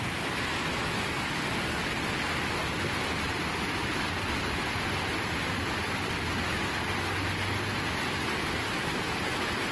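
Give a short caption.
Floodwater of the overflowing Salgado River rushing and churning over a concrete weir, a steady noise of fast water.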